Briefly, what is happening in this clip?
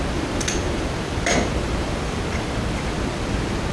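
Three light clicks.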